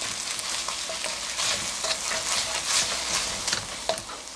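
Kimchi fried rice with chopped chives sizzling in a stainless steel pan over high heat, stirred and scraped round the pan with a wooden spatula in quick repeated strokes.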